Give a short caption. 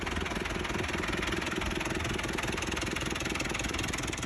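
New Holland tractor's diesel engine running steadily, driving a 14-inch tubewell pump through its PTO shaft.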